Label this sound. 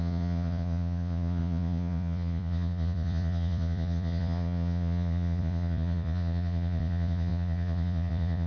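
motorcycle engine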